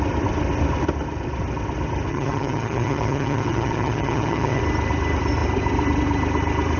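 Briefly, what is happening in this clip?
Triumph Tiger Explorer XRx motorcycle's three-cylinder engine running.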